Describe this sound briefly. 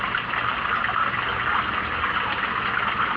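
Steady crackling hiss from the hot rocket-stove cooktop in an old charcoal grill.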